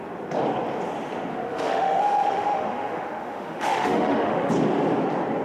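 Several sharp thuds and knocks from game play echoing in a large indoor hall, the loudest about four seconds in, over a steady background din.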